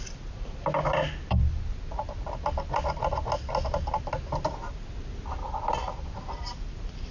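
A few sharp knocks of tools handled on a wooden slab, then a run of quick clicking as a steel tape measure blade is drawn out across it, with a shorter run of clicks a little later.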